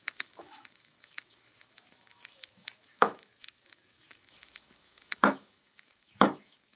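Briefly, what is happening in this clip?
Large kitchen knife cutting and pulling apart oyster mushrooms on a wooden cutting board.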